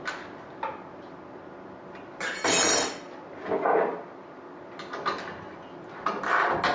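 Metal clinks and clanks from a manual sheet-metal bending brake and the thin sheet being worked in it: a few short clicks, then louder metallic clatters about two and a half seconds in and again near the end.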